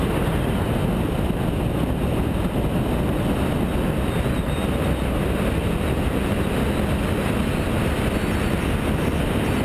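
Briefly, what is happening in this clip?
Riding noise from a BMW F650GS motorcycle at steady road speed: a loud, even rush of wind buffeting the camera microphone, with the engine running underneath.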